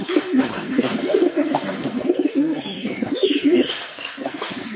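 A flock of domestic pigeons cooing, many calls overlapping, with a few short high chirps about halfway through.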